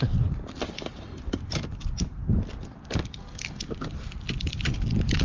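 Clear tape crinkling and a thin metal fire ring clicking as it is worked out of a copper head gasket: a run of sharp crackles and ticks.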